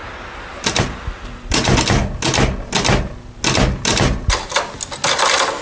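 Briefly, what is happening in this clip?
Typewriter keys typing: a few scattered keystrokes over a steady background hiss.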